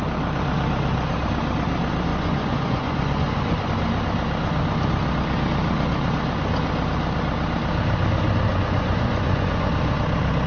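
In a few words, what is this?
tractor engine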